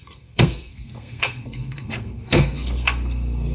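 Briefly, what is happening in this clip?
Sharp metallic clicks and two loud knocks from a hydraulic floor jack being worked under a van's rear axle.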